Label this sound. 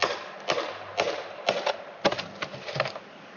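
post pounding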